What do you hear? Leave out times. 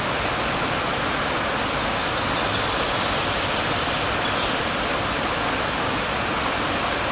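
Steady rushing of the River Llugwy's flowing water, an even hiss that stays level throughout.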